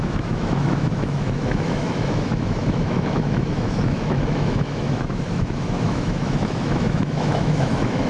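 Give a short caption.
NJ Transit commuter train running at speed, heard from the vestibule between cars through an open window.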